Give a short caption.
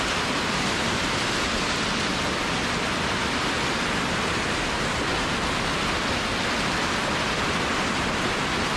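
Whitewater rapids rushing loudly and steadily around a cataraft as it runs through them.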